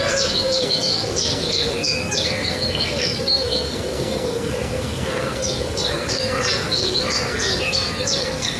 Rue Keyenbempt, Uccle, Belgique - finally peace 2